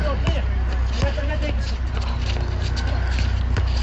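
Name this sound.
basketball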